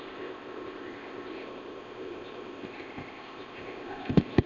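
Steady low electrical hum, then two sharp knocks close together near the end.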